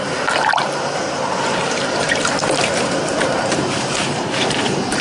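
Soaked, chopped coconut husk being spread by hand over a plastic sieve: wet rustling and small irregular clicks, with water dripping. A louder cluster of clicks comes about half a second in.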